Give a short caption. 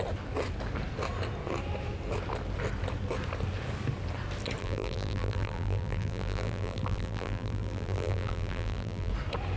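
Close-miked biting and chewing of herring: irregular small wet clicks and crunches, over a steady low hum.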